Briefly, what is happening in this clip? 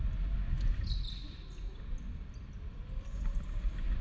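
Electric go-kart driven at speed, heard from on board: a heavy low rumble with rattles and knocks from the chassis over the concrete, and the electric motor's faint whine gliding up and down in pitch.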